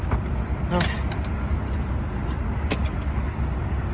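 Red soil being shovelled onto a small mound and spread by hand, heard as a few short scrapes and knocks over a steady low rumble.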